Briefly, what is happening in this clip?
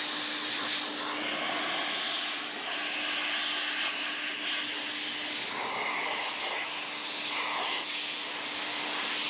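Electric handheld blower running steadily: a loud rush of air over a steady motor hum, blowing the water off freshly washed RC tires. The rush shifts in tone now and then as the air jet plays over the tire treads.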